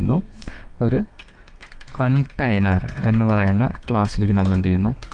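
Computer keyboard keys tapped in short quick runs between stretches of a man talking, the voice being the louder sound.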